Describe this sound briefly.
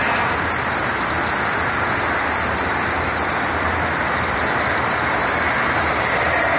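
Continuous high-pitched chittering of a large flock of chimney swifts circling over their roost chimney, over a steady background of traffic noise.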